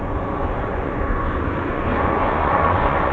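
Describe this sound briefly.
Sukhoi Superjet 100 airliner's twin SaM146 turbofans on final approach, with a steady whine through the engine noise.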